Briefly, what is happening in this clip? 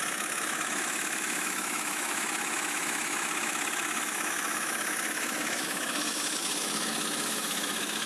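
A small engine running steadily at an even speed, without a break.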